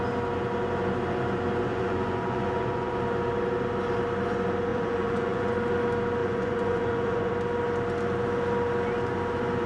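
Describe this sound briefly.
A small boat's motor running steadily under way, a constant loud drone with a steady hum.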